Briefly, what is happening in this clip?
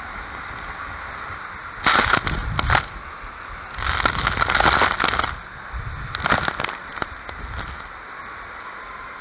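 Water rushing steadily through an enclosed water-slide tube.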